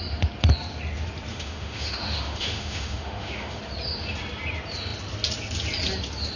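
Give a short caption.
Water running.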